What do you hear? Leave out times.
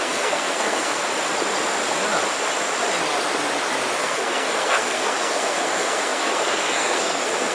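Steady rush of flowing river water, with a thin, high steady tone over it for much of the time.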